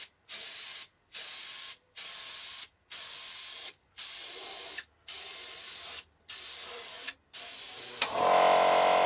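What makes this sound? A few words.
airbrush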